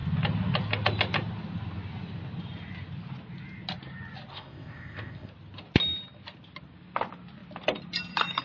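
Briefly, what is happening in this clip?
Metal parts of a Maruti Suzuki Omni rear drum brake clicking and clinking as the brake shoes are pried apart with a screwdriver and pulled off the backing plate. A fast run of clicks comes first.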